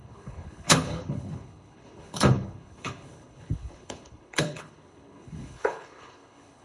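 Sharp metal clunks and clicks from the levers and fittings of a Boxford lathe being worked by hand, with the machine at rest: four loud knocks spaced a second or two apart, with lighter clicks between.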